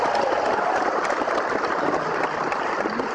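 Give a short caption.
Concert audience clapping.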